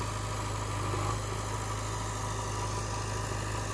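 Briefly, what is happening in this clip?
Diesel engines of a JCB 3DX backhoe loader and a Mahindra 475 DI tractor running steadily as the backhoe digs soil and swings its loaded bucket over the tractor trolley, with a few light knocks.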